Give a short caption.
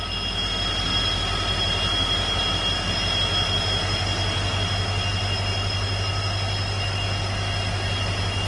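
Indian Railways WDG4 diesel-electric freight locomotive running past slowly, its engine giving a deep steady hum with a few steady high tones above it as it hauls a train of open wagons.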